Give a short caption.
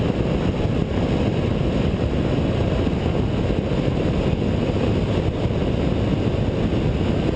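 Honda ST1300 touring motorcycle's V4 engine running at a steady cruise, mixed with tyre roar and wind buffeting the bike-mounted microphone as one loud, unbroken rumble.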